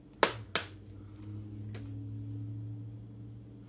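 Two sharp clicks about a third of a second apart, then a steady low hum.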